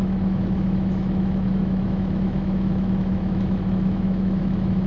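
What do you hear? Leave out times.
Excavator's diesel engine running steadily.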